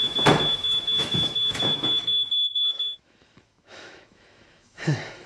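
A smoke alarm sounds a steady high tone while a pillow thumps repeatedly against a cloth backdrop, beating out a small fire in the paper prop; the alarm cuts off about three seconds in. A man's heavy sighing breaths follow near the end.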